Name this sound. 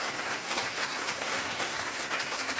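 audience applause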